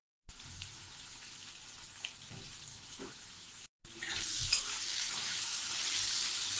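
Boiled potato cubes frying in mustard oil in a metal kadai. A faint sizzle is broken twice by brief silences, then about four seconds in becomes a louder, steady sizzle as a metal spatula stirs them.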